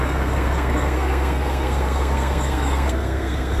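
Semi truck's diesel engine idling with a steady low rumble.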